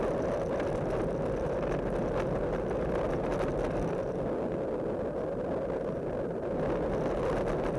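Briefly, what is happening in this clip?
Loud, steady rush of wind buffeting the microphone of a camera moving along at cycling speed, with a constant low drone underneath and no pauses.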